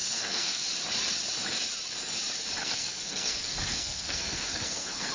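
Steam tank locomotive standing with steam venting near its cylinders: a steady, loud hiss, with a brief low rumble about three and a half seconds in.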